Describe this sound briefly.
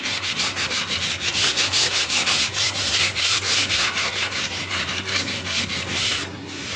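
Hand sanding with 220-grit sandpaper on a sanding block, rubbed briskly back and forth along the groove of a painted metal fender, with two short pauses. The paint is being scuffed for primer, not taken down to bare metal.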